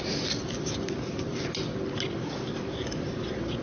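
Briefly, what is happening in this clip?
Clear plastic bag crinkling and rustling as it is handled, with scattered small clicks.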